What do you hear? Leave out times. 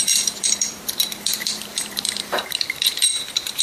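Steel parts of a Taurus Millennium PT111 9mm pistol clicking and clinking against each other as the barrel, recoil spring and guide rod are fitted back into the slide.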